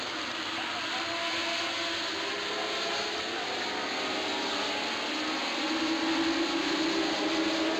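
Several Legend race cars' Yamaha motorcycle engines running on the track, their pitches rising and falling against one another over tyre and wind noise, getting louder about six seconds in as the cars come closer.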